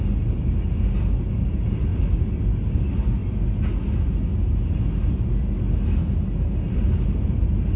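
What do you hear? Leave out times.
Covered grain hopper cars rolling past on the rails: a steady low rumble of wheels on track.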